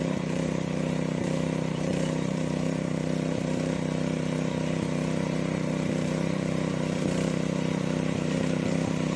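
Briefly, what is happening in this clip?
Alap 7.5 hp power weeder's engine running steadily under load, its note holding even and growing gradually louder as the machine comes closer.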